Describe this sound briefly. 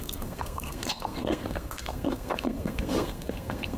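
Close-miked mouth sounds of someone biting and chewing raw honeycomb, with many irregular clicks.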